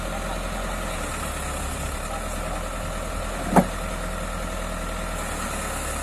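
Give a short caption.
A vehicle engine idling steadily.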